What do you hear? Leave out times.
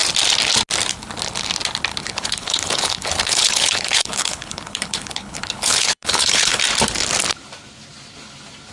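Clear plastic glove and parchment paper crinkling in repeated bursts as cookie dough balls are pressed and shaped by hand.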